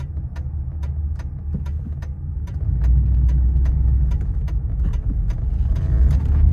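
Inside the cabin of a 1989 Cadillac V8 as it pulls out and accelerates, a low engine and road rumble grows louder about three seconds in. Over it a turn-signal flasher clicks steadily, about twice a second.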